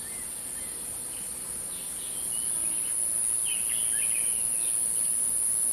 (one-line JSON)
{"title": "頂草楠, 埔里鎮桃米里 - Bird sounds", "date": "2016-06-07 11:38:00", "description": "Bird sounds, Insect sounds\nZoom H2n MS+XY", "latitude": "23.94", "longitude": "120.91", "altitude": "573", "timezone": "Asia/Taipei"}